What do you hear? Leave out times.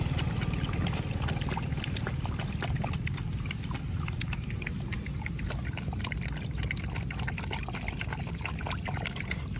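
A motor vehicle passing by.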